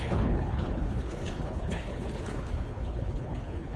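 Three karateka moving through a kata in unison, their bare feet landing and sliding on a foam competition mat and their gi sleeves snapping. A single dull thud sounds about a third of a second in, and a lighter click near two seconds.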